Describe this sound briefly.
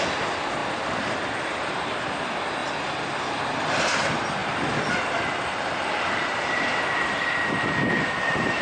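Embraer ERJ-145 regional jet's Rolls-Royce AE 3007 turbofans.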